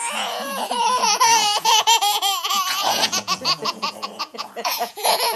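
A baby laughing in quick repeated bursts, with an adult laughing along while playing with him.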